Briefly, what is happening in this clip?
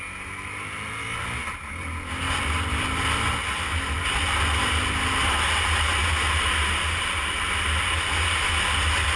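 Honda CBR250R single-cylinder motorcycle engine on the move, with heavy wind buffeting the microphone.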